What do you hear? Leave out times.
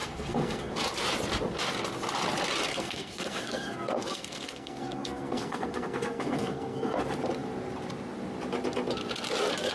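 Wrapping paper rustling and crinkling as it is unfolded and spread out, with a few sharp knocks as a stretched canvas is handled and set down on a wooden table.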